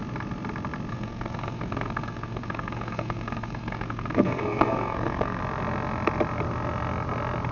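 Motors of a radio-controlled model A-10 Warthog, heard from the camera on board, running with a steady whine of many stacked tones. About four seconds in they throttle up louder for the take-off run, with a few knocks as the model bumps across the grass before it lifts off.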